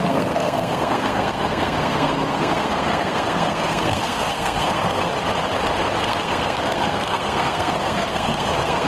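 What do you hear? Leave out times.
Lionel O-gauge model train running along the track, a steady rattling rush of metal wheels on rails that keeps an even level throughout.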